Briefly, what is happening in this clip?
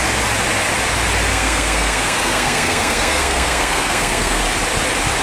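Heavy storm rain falling steadily with an even hiss, while gusts of wind buffet the microphone in uneven low rumbles.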